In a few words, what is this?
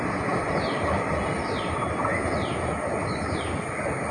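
bird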